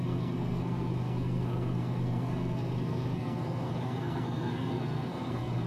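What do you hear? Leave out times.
Class 68 diesel locomotive's Caterpillar V16 engine working under power as it hauls a train slowly away.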